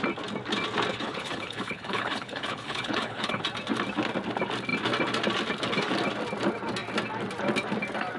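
Vintage stone crusher with twin flywheels running and crushing stone, a dense irregular clatter of knocks and rattles over a quick, even ticking from the machine.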